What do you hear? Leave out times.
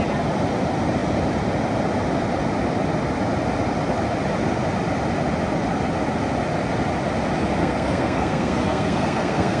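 Ocean surf washing steadily on the shore.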